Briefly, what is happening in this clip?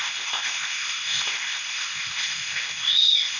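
Young kittens meowing.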